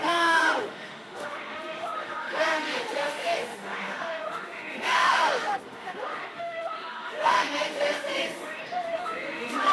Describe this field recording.
Non-violent demonstration in Louvain-La-Neuve : Youth For Climate. The students boycott school and demonstrate in the street. They want actions from the politicians. Very much wind, a little rain and 3000 young people shouting.